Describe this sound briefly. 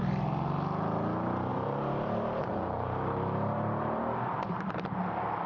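Mercedes-AMG GT S (C190) twin-turbo V8 with a flap sport exhaust, pulling hard out of sight. Its pitch climbs and drops back in steps as it shifts through several gears.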